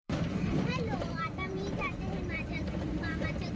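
Steady engine and road rumble inside a moving bus, with indistinct voices over it. It starts suddenly after a moment of silence at the start.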